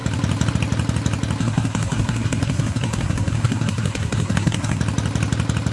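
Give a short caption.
1957 Harley-Davidson Panhead V-twin idling steadily through its vintage exhaust, a low, deep note with the loping three-beat idle of an old Harley.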